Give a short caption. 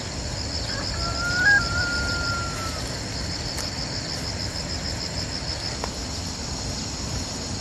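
Outdoor rural ambience: insects drone steadily.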